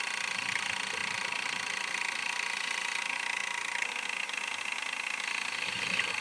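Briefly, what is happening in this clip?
Underwater sound picked up by a camera in its housing during a scuba dive: a steady hiss and hum.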